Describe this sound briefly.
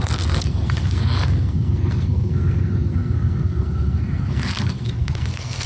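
Plastic snack bag crinkling as it is handled, in irregular runs of crackles.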